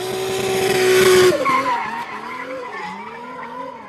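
Drift car held at high, steady revs with its tyres screeching, loudest about one and a half seconds in; then the screech stops and the engine revs rise and fall several times.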